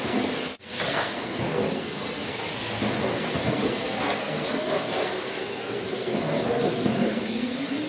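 Steady loud hiss of air blowers driving foam-ball cannons in an indoor play structure, with children's voices faint over it. The sound cuts out for an instant about half a second in.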